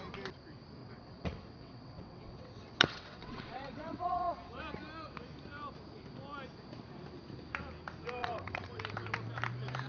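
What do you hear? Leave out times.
Ambient sound of a baseball game: scattered voices and shouts from players and spectators.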